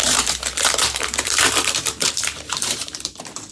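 Shiny plastic wrapper of a Topps baseball card pack being torn and peeled open by hand, a dense run of crinkling and crackling that thins out near the end.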